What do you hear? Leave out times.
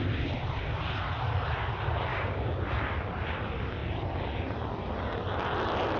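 Jet noise from a Lockheed U-2's single General Electric F118 turbofan as the aircraft climbs away after a low pass: a steady deep rumble under a rushing hiss with a slow wavering sweep.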